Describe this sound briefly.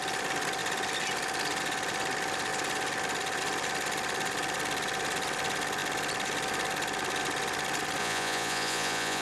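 Film projector running.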